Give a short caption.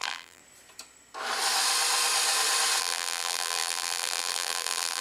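A few short knocks and clicks.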